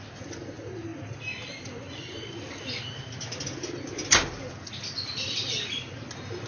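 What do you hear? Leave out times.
Teddy pigeons in a loft: low cooing and wing movement, with repeated high chirps and two sharp clicks.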